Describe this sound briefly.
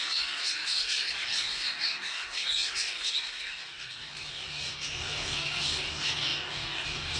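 Many budgerigars chattering, chirping and squawking together in a dense, continuous chorus.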